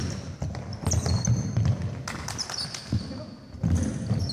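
Basketball bouncing on a hardwood gym floor amid play, with short high sneaker squeaks and players' voices echoing in the hall.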